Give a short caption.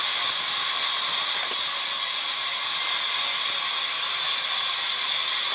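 Large vertical sawmill band saw running and ripping planks: a steady, high hiss of the blade through the wood.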